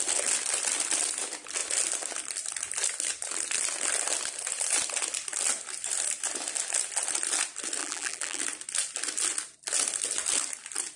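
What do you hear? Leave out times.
Plastic instant-noodle wrappers and seasoning sachets crinkling as they are handled and torn open.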